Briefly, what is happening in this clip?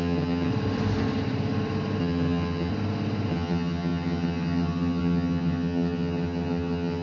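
Cabin of a 2015 Gillig Advantage low-floor bus under way: its Cummins ISL9 diesel runs steadily under road noise.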